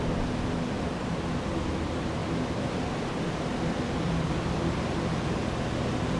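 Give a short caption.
Several carpet air movers and a commercial dehumidifier running together, drying out a flood-soaked classroom: a steady rush of blown air under a low motor hum that comes and goes.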